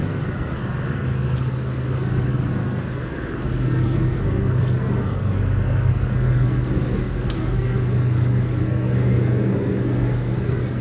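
Engine drone of a firefighting aircraft flying over, a steady low hum that swells and eases a little in loudness.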